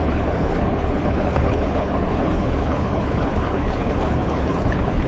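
Cruise ferry Silja Serenade passing close by: a steady low rumble with an even hiss over it.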